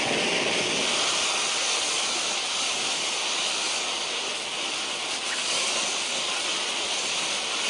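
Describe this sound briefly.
Standard Fireworks low-noise ground fountain hissing steadily as it sprays sparks.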